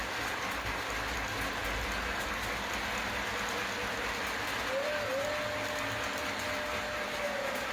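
Model freight train running on its track, a steady rumble of wheels rolling past. About four and a half seconds in, a steady tone comes in and holds for about two and a half seconds.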